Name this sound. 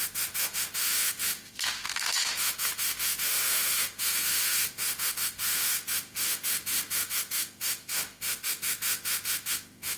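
aerosol spray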